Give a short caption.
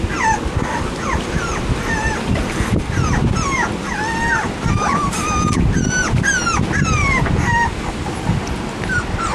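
Chocolate Labrador retriever puppies whimpering and squeaking.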